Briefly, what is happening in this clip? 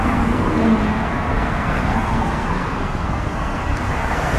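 Road traffic passing on a city street.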